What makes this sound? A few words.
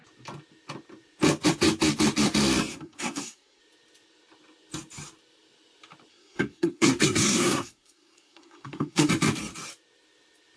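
power drill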